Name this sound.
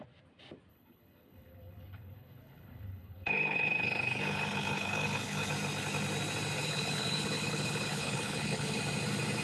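table saw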